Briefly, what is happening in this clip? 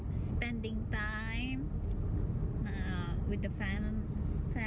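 Car cabin road and engine noise while driving, a steady low rumble, with a person talking over it.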